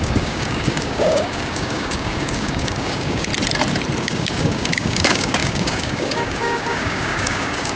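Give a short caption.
Bicycle rolling along an asphalt road: steady tyre and wind noise with a few light clicks and rattles from the bike.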